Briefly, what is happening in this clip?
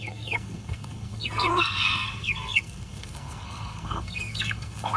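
Flock of chickens clucking.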